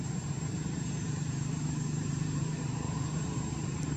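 A steady, unbroken low engine drone, like a motor running continuously, with a thin steady high whine above it.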